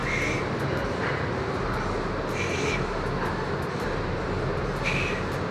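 Steady rushing noise of gym ventilation with a low hum under it, broken by three short hisses about every two and a half seconds.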